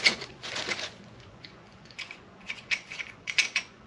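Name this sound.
tripod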